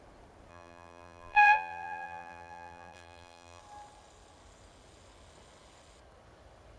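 Approaching passenger train sounding one short, loud horn blast about one and a half seconds in, its tone trailing off over the next two seconds. A faint high-pitched whine follows for about three seconds, then cuts off.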